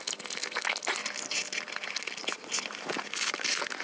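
Close-miked chewing of a mouthful of burger: a run of short wet clicks and smacks from the mouth, with a brief pitched mouth sound about four seconds in.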